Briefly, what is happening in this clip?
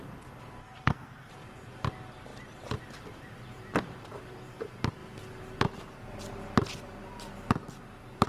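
A basketball bouncing on a concrete driveway.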